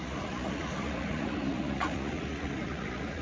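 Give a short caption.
Street traffic outdoors: a steady low engine rumble with cars passing now and then.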